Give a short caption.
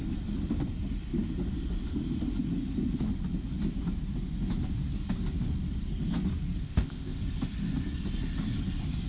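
Heritage railway train running along the line: a steady low rumble from the wheels and running gear, with faint clicks as the wheels pass over rail joints.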